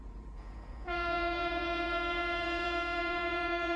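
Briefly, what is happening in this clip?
WAP7 electric locomotive's horn.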